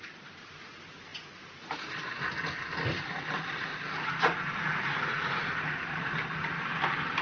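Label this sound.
model railway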